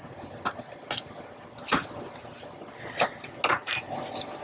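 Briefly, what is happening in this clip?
A canister of iodized salt being opened, its lid handled and the paper seal picked at and torn off: a scattered string of faint clicks, scrapes and crinkles.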